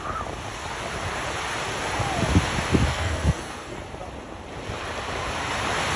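Surf washing ashore as a steady rushing sound that eases and swells again, with three short knocks about halfway through.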